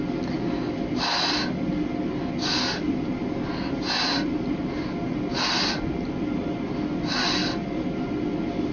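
Five short, sharp puffs of breath blown out, about one and a half seconds apart.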